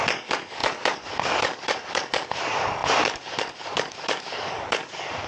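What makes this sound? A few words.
pistol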